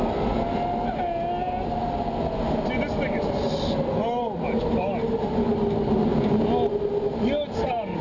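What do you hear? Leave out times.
Electric drive whine from the BMW M3 race car's twin 11-inch Warp electric motors, heard inside the cabin over road and tyre noise.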